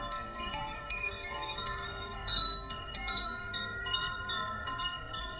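Hand-held cylindrical Koshi-style chime, gently swayed so it rings in an irregular shower of bell-like tinkling notes that overlap and ring on.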